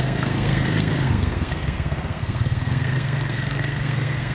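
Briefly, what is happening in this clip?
A motorcycle engine running close by, its pitch shifting a little now and then, over a steady hiss of deep-frying oil and a few light clicks of metal utensils.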